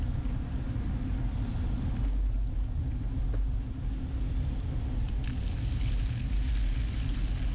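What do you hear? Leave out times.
Wind rushing over an action camera's microphone while cycling, over a steady low rumble and hum.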